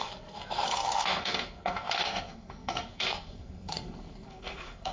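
Black steel screws rattling and clinking as they are tipped out of a clear plastic jar onto a plywood board, in several short bursts with single sharp clicks between them.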